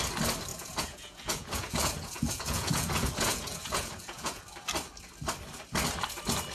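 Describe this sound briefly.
Plastic cars of a North Pole Express toy train set clicking and clattering as they are handled and fitted onto the track, with irregular sharp clicks and a few dull knocks.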